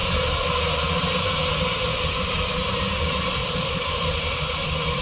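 Steady buzzing drone of a honey bee colony disturbed as its comb is cut out of a wall-cavity nest, over a low rumble.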